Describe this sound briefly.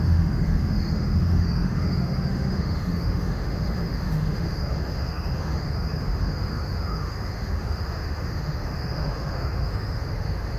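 Steady outdoor ambience.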